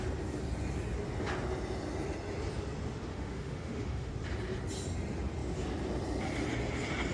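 Double-stack intermodal freight train rolling past, loud: a steady rumble of steel wheels on the rails with a few sharp clicks, and a thin, steady high squeal for about a second and a half near the end.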